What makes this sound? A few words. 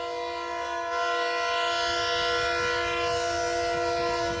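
train horn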